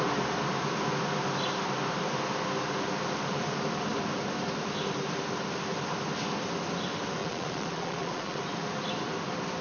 Rijeka, Propuh
world listening day
Rijeka, Croatia